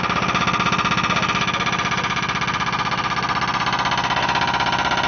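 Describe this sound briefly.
Hydraulic breaker hammer on a Case SV300 skid steer pounding into asphalt in a rapid, continuous stream of blows.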